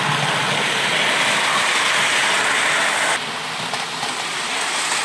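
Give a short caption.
Mehano TGV Duplex model train running on its track: the steady whir of its small electric motor mixed with the wheels rolling over the rails.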